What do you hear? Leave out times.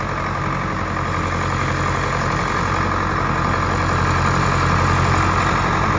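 Ford 861 tractor's four-cylinder diesel engine running steadily while pulling a loaded box grader, working without bogging.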